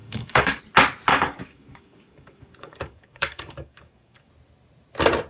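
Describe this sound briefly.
Fisher-Price Gumball Play Machine toy clattering: plastic gumballs clicking sharply against the plastic chute and door in quick runs.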